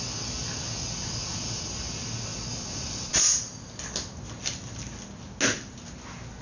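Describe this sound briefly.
Compressed air hissing steadily into a motorcycle tire being inflated.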